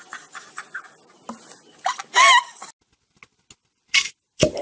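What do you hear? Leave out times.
Scattered short sounds.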